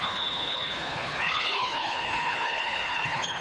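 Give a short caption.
Volleyball players and spectators shouting and cheering in a gymnasium hall, many voices overlapping, with sharp thuds of the ball being hit through the rally.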